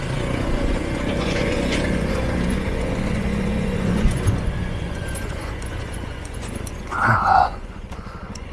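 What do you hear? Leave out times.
Honda CRF300L single-cylinder trail bike engine running under way on a gravel track.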